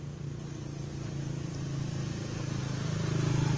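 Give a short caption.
A motor vehicle passing on the road.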